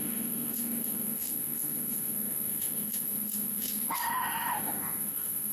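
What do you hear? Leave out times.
Knife knocks and taps on a wooden cutting board while snakehead (murrel) fish is cut into pieces.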